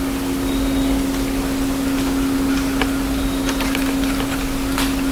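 A steady faint hum held at one unchanging pitch, with a few light clicks about two and a half, three and a half and four and a half seconds in.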